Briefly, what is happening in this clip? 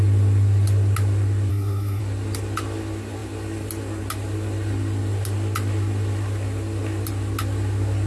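Transformer-type soldering gun humming steadily with its trigger held while wire ends and a connector are tinned with solder. A few short sharp ticks sound over the hum.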